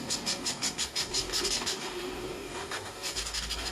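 Promarker alcohol marker nib scratching back and forth on paper in quick short strokes, several a second, while filling in a red area. The strokes thin out after about two seconds and pick up again in a short flurry near the end.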